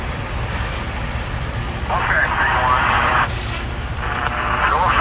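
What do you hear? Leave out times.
Loram rail grinder running with a steady low engine rumble as it approaches.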